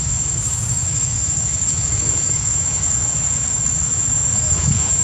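Insects droning steadily in one unbroken high-pitched tone, over a low rumble.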